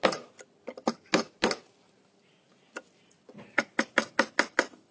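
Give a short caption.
Hammer striking a chisel to chop out a mortise in a clamped block of hardwood.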